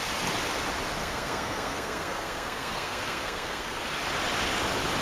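Small waves of a calm sea washing around the filmer: a steady rushing hiss of water that swells slightly near the end.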